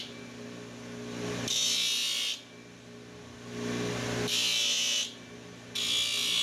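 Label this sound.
belt grinder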